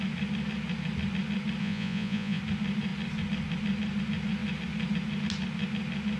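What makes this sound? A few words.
machine noise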